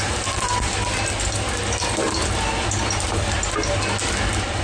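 Hot oil crackling and sizzling faintly in a non-stick kadai as fried okra pieces are scooped out with a slotted spoon, with a few light clicks from the spoon against the pan.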